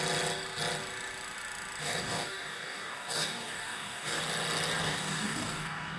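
Stepper motors of a mini CNC wood lathe driving the tool carriage in short jog moves: five separate bursts of whining, the last about a second and a half long.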